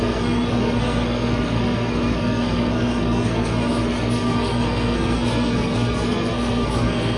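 Steady mechanical hum with a low, unchanging drone and an even hiss, from a running appliance such as room air conditioning.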